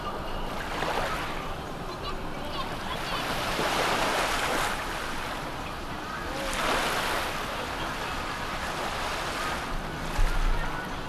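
Sea waves breaking and washing up the shore, surging and fading every two to three seconds. A brief low thump about nine and a half seconds in.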